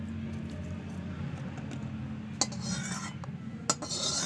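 A steel spoon clinks against a steel bowl twice, about a second and a half apart, each clink followed by a brief dry rustle of crisp fried potato chips.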